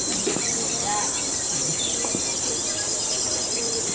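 Steady high-pitched drone of insects, with a few faint bird chirps and a couple of faint clicks.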